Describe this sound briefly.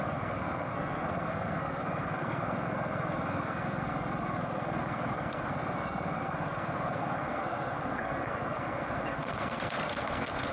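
Steady outdoor background hiss with a thin, high, steady tone.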